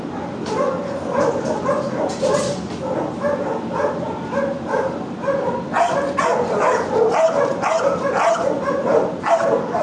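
Many shelter dogs barking and yipping at once in a continuous, overlapping din of kennel noise.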